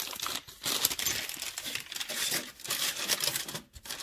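Brown paper bag being handled, crinkling and rustling irregularly.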